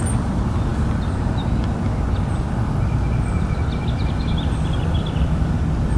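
Small birds chirping outdoors: a short high chirp repeating about once a second, with a brief burst of quick twittering around the middle, over a steady low rumble.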